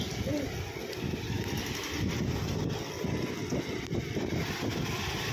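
Low, uneven rumble of a vehicle driving slowly along a rough, wet village road.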